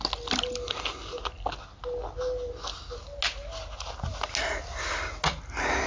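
Plastic water bottle crinkling and its cap being screwed shut: light handling clicks, then three sharp cracks about a second apart.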